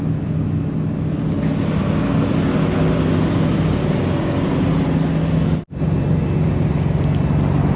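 A steady low mechanical hum, like an idling engine or a running machine, over a haze of background noise. It cuts out briefly about six seconds in.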